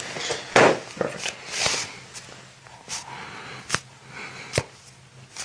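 A single sharp crack about half a second in as a chiropractor thrusts down on the upper back of a patient lying face down: a spinal adjustment. A few softer clicks follow later.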